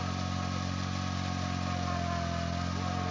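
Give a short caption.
Honda 100 motorcycle's single-cylinder four-stroke engine running steadily under load, driving an improvised irrigation water pump.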